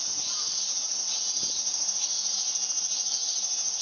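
A steady, high-pitched chorus of insects.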